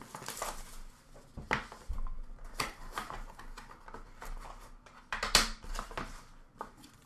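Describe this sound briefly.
Hands unwrapping and handling a sealed trading-card box: plastic shrink-wrap crinkling and tearing, with irregular clicks and knocks of cardboard and hard plastic card cases.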